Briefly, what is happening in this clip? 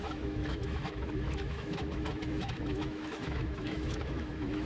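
Compact excavator's diesel engine running steadily under load, with a constant hum from the hydraulics. Frequent short cracks and crackles come through on top as the boom and bucket tear through brush.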